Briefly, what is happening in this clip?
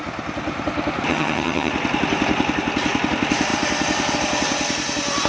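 An engine-driven table circular saw running steadily while its large blade rips through mahogany.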